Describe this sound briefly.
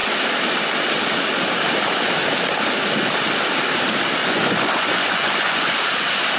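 Water rushing and cascading through a breach opened in a beaver dam, a steady torrent.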